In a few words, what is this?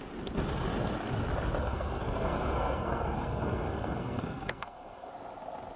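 camera handling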